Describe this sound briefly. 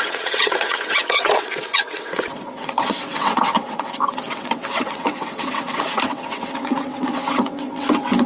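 Foam packing squeaking and rubbing against the metal printer frame, with cardboard scraping and irregular clicks and knocks as the 3D printer base is lifted out of its box and set down.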